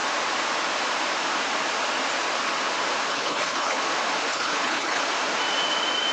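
Steady rushing noise of an electric-locomotive-hauled S-Bahn train running into a station platform, with a thin high tone for a moment near the end.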